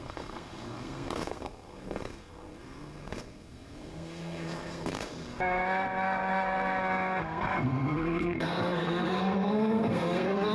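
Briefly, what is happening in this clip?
Rally car engines at full throttle on gravel stages: a turbocharged Mitsubishi Lancer Evolution X accelerates hard through its gears, its revs rising and dropping with each upshift, with a few sharp cracks.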